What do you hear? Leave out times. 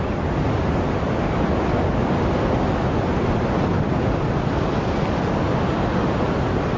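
Ocean surf breaking on a rocky shore in a steady, continuous wash, with wind rumbling on the microphone.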